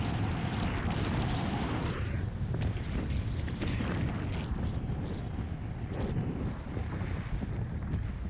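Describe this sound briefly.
Wind rushing over a GoPro's microphone while skiing downhill, mixed with the hiss of skis sliding over groomed snow.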